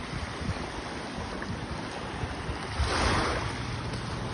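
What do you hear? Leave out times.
Small waves washing onto a sandy beach, with wind rumbling on the phone's microphone.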